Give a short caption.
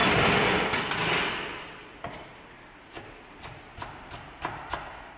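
Knife chopping lemongrass on a wooden chopping board.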